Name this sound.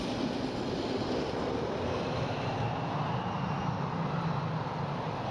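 roller coaster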